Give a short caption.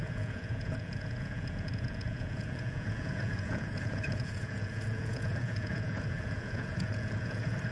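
Jeep Wrangler JKU Rubicon driving steadily uphill through soft, churned sand, heard from beneath the vehicle.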